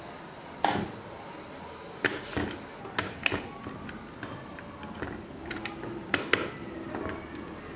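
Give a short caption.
Stock Intel CPU cooler being unfastened from a motherboard: irregular clicks and light plastic knocks as its push-pin fasteners are turned and popped free.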